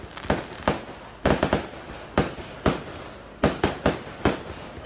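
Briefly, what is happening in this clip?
Fireworks display.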